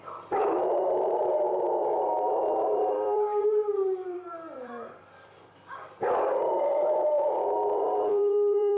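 Large black dog, left alone at home, howling: two long howls of several seconds each with about a second between them, the first sliding down in pitch as it fades and the second falling away at the end.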